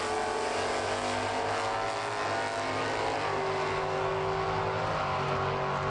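Two Super Sedan drag-racing cars launching side by side and accelerating hard down the strip, their engines at full throttle. The sound is loud and steady, and the engine pitch shifts several times as they pull away.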